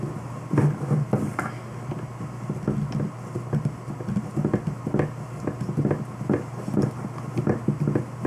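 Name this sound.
screws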